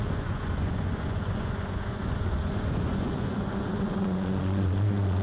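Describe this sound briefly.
DJI Phantom quadcopter's four motors and propellers buzzing in flight, heard from the camera it carries; the pitch shifts up and down now and then as the motors adjust, with wind noise on the microphone.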